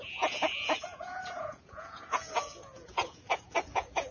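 Rooster clucking in quick, sharp calls throughout, with a few longer, drawn-out calls in between.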